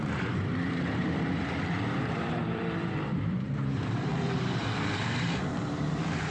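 Several front-wheel-drive demolition derby cars' engines running and revving together, loud and continuous, their pitch rising and falling several times as the drivers accelerate and back up.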